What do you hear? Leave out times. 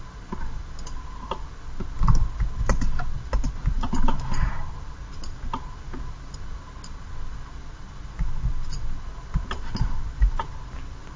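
Irregular, scattered clicks of a computer mouse and keyboard as a 3D model is edited, with a few soft low thumps among them.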